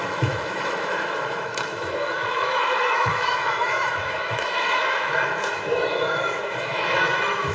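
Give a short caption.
Badminton rally.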